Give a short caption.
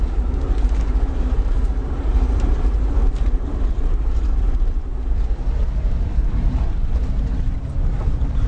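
Minibus engine running and its tyres on a rough dirt road, heard from inside the cabin: a steady low rumble with occasional short knocks.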